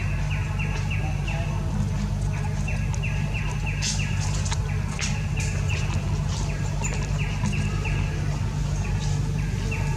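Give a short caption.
Outdoor forest ambience.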